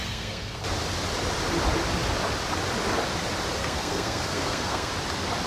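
Steady hiss of wind and choppy river water at the bank, even throughout, with no distinct events.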